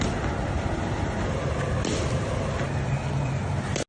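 A cricket bat striking a ball with one sharp crack about two seconds in, over a steady low outdoor rumble; a second sharp knock comes at the very end.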